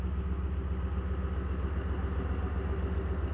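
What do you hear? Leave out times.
ZCU-30 diesel-electric locomotive pulling a passenger train out of the station, its engine a steady loud drone.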